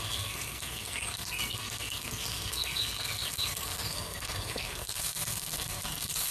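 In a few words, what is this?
sizzling meat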